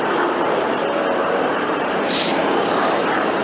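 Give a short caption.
A field of NASCAR Winston Cup V8 stock cars running together at reduced pace under caution: a steady, loud drone of many engines whose pitch shifts slowly as the cars circle.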